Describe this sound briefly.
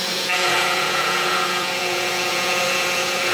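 CNC 3018 Pro Max's spindle running steadily while its milling cutter cuts a groove in an acrylic block, giving a steady motor whine.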